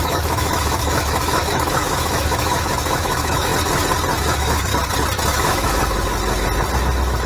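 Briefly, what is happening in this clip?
Freshly rebuilt carbureted V8 engine idling steadily.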